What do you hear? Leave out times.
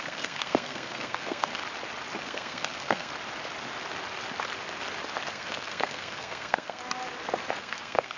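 Steady rain falling on wet stone paving, a continuous hiss broken by many short, sharp taps of drops.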